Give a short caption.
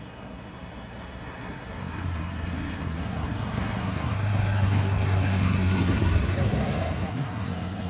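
A motor vehicle passing by.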